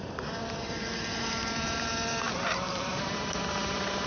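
Fujifilm instax mini 90 instant camera's motor whirring as it drives the exposed print out, starting just after a shutter click. Its pitch steps a little lower about halfway through, with a short click near the end.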